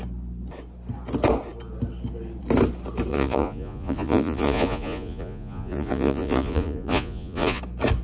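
Kitchen knife chopping on a plastic cutting board in irregular strokes, cutting raw chicken and dicing a red onion.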